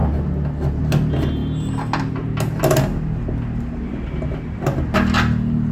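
Scattered sharp clicks and light knocks of plastic connectors, hose and a small metal clip being handled on a motorcycle fuel pump module as it is fitted into the tank, over a low steady hum.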